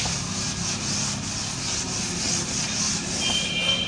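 A whiteboard being wiped clean with a hand-held duster: repeated soft rubbing strokes across the board.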